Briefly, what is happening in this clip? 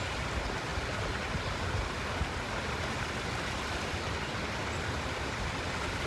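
River water running over rocks, a steady rushing hiss.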